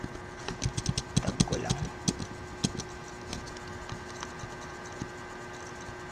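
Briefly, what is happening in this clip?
Computer keyboard keys being pressed: scattered single clicks.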